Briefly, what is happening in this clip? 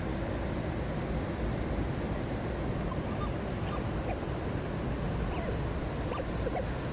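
Steady rushing noise of a nearby waterfall.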